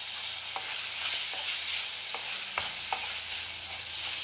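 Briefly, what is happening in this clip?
Chopped bell peppers, onion and mushrooms sizzling in hot oil in a wok, with a steel spoon stirring and scraping against the pan.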